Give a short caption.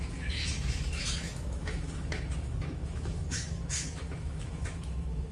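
Eating by hand: fingers mixing and squishing rice on plates, with many small wet clicks and a few brief hissy bursts, over a low steady hum.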